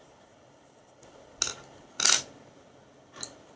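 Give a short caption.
Staedtler Mars graphite pencils being handled at a desk: faint pencil shading on paper.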